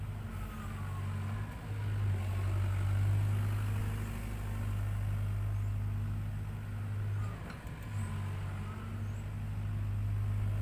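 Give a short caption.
Sany SY60C mini excavator's diesel engine running.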